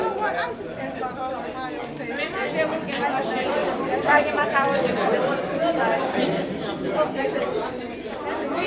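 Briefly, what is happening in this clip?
Crowd chatter: many people talking at once at tables in a large hall, a steady din of overlapping conversation with no one voice standing out.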